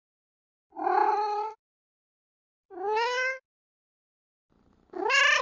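A domestic cat meowing three times, each call under a second long with silence between: the first fairly level, the second sliding upward, the third higher, rising and then falling away.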